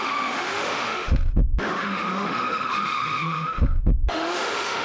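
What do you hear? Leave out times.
Drift cars sliding with tyres squealing and engines revving, in short clips.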